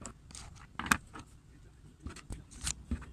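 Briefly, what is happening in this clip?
Soft clicks and taps of plastic gel pens being handled and laid down on a notebook and desk, a scatter of quiet short knocks.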